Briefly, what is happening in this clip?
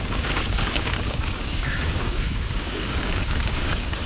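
Mountain bike riding fast down a rough trail: a steady wind rumble on the action camera's microphone, with scattered clicks and knocks of the bike rattling over rocks.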